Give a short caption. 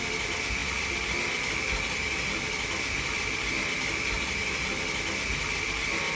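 Steady hiss with a constant high-pitched whine running unchanged.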